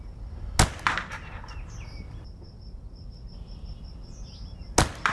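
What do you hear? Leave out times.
Marlin Model 60 semi-automatic .22 Long Rifle firing CCI Mini Mag rounds.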